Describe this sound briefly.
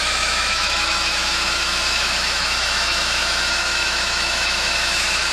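DeWalt sliding miter saw running and cutting through a thick rough-sawn wooden beam, a loud steady whine of motor and blade in the wood.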